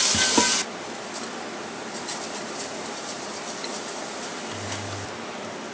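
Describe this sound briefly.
Minced garlic sizzling in hot oil in a frying pan, stirred with a silicone spatula that taps and scrapes against the pan.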